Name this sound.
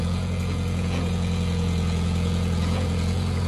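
diesel engine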